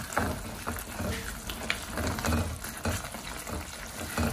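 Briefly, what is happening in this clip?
Thick curry sauce simmering in a stainless steel pot while a spatula stirs through it.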